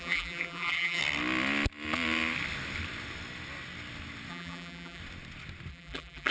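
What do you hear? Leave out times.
2012 Kawasaki KX450F's single-cylinder four-stroke engine revving up and backing off again and again while ridden hard, with wind rushing over the camera microphone.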